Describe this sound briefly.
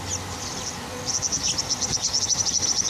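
Insects buzzing and chirping: a high, pulsing insect drone dotted with many short high chirps.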